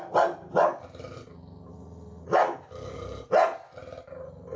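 Bulldog barking in alarm at a piece of wrapping paper it is afraid of: six short, sharp barks spaced irregularly, with a low growl between them.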